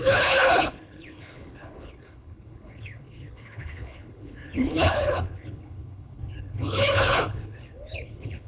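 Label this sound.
animal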